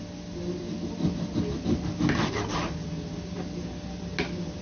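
Knife sawing with force through a pork picanha, with several rasping strokes between about one and three seconds in, then one sharp knock about four seconds in.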